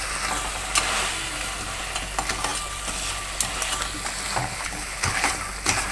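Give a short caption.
Crab masala sizzling in a steel pan while a perforated steel ladle stirs it, scraping and clinking against the pan.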